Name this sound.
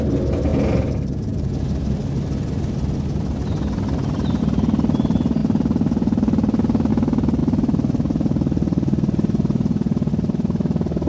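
train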